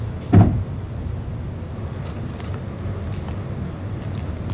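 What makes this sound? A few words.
vacuum sealer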